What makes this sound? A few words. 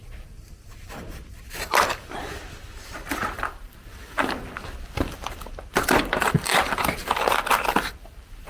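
cloth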